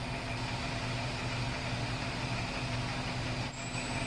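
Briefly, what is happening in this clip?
Metal lathe running steadily, drilling a brass workpiece with a twist drill held in the tailstock.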